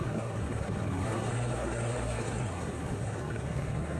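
A small boat's outboard motor running steadily at low speed, an even low hum.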